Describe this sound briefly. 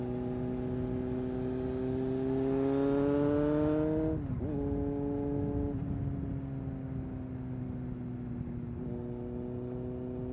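Kawasaki Z750S motorcycle's inline-four engine accelerating on the road.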